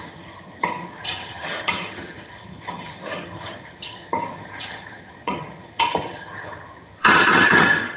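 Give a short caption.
A long-handled spoon stirring food in a large stainless steel stockpot, scraping and knocking against the pot's sides at an irregular pace.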